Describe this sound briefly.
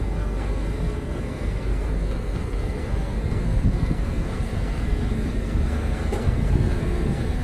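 Steady rumble of railway locomotives running in the station yard.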